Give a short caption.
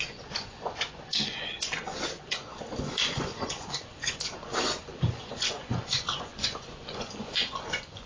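Eating sounds: chewing and lip-smacking as rice and curry are eaten by hand, with many small clicks of fingers and food on steel plates.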